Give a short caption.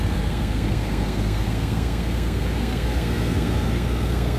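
A Cessna 172's piston engine and propeller running steadily, heard from inside the cabin as a constant loud drone.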